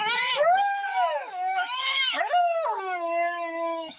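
Siberian husky howling in long wavering notes that rise and fall, sliding down near the end into a long, low held note.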